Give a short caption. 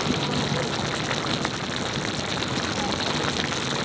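Sliced potatoes and tomato frying and sizzling in a wide metal pan over a wood fire, with a few sharp clicks of a metal spatula against the pan.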